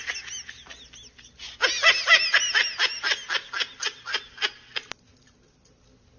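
High-pitched laughter: a quick run of ha-ha notes, about four a second, from about one and a half seconds in until about four and a half seconds in. It follows a short high-pitched vocal sound right at the start.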